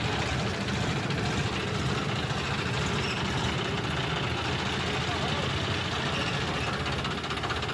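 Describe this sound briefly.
John Deere tractor's diesel engine pulling a trailer loaded with soil through loose ground.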